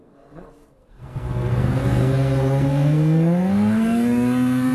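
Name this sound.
snowmobile engine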